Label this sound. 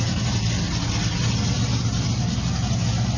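race truck engine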